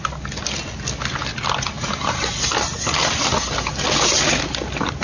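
Plastic wrapping crinkling and rustling as a new piston is unwrapped and lifted out of its cardboard box. It is loudest about four seconds in, and there is a sharp click near the end.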